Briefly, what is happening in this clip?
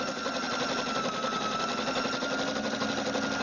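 Electric sewing machine running at speed, sewing a long straight-stitch seam in cotton, its motor whine rising in pitch as it gets going.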